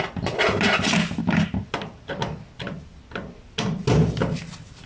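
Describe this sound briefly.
Gloved hands working stripped copper wire into the terminal block of an electric oven: irregular small clicks, taps and rubbing.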